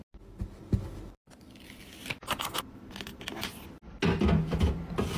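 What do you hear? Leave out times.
Clear plastic stacking storage drawers being handled.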